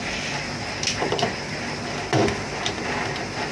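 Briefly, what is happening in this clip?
A few sharp clicks and knocks from handling: a small electric water pump set down on a workbench and a power plug pushed into the socket of a 12 V-to-220 V inverter.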